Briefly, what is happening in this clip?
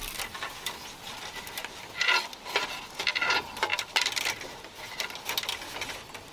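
Split-bamboo strips and thin bamboo strands clicking and rustling as they are woven by hand into the crown of a bamboo hat. It is a dense, uneven run of small sharp ticks and scrapes, with now and then a dull low thump.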